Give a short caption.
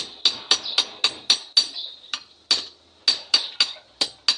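Claw hammer striking a red-hot steel blade on a small steel block anvil.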